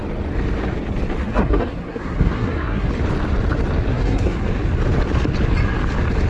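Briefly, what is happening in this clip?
Wind buffeting the camera microphone of a moving mountain bike, mixed with the rolling noise of tyres on a dirt singletrack and occasional clicks and knocks from the bike.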